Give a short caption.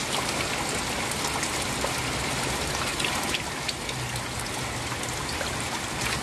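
Steady rain with many small drops pattering and water dripping off wet corrugated-iron and tile roofs.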